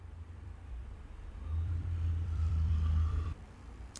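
A low rumble, louder from about one and a half seconds in, that cuts off suddenly shortly before the end.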